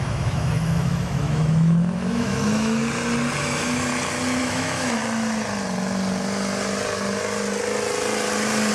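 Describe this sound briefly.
Ford Super Duty diesel pickup pulling a weight-transfer sled at full throttle.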